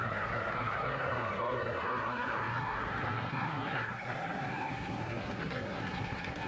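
Fire engine sirens over a low rumble. One siren wails and slowly falls in pitch. After a cut about four seconds in, another siren slowly rises and falls.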